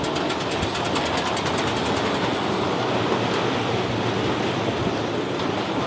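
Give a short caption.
A 2.5-inch scale wood-fired live steam locomotive running on 7.5-inch gauge track inside a tunnel: rapid, even exhaust beats and wheel clatter, growing louder as it approaches and passes.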